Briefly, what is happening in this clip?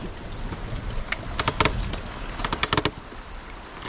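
Fishing reel's drag giving out in several short rattling bursts as a fish pulls on the line, over a steady low rumble.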